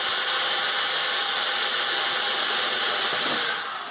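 A loud, steady hiss that starts abruptly and fades away near the end.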